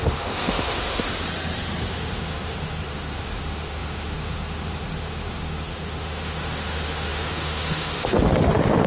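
Steady road noise and low engine hum inside a moving car on a wet road. Wind buffets the microphone loudly about a second before the end, and briefly at the start, as the phone is held toward the open side window.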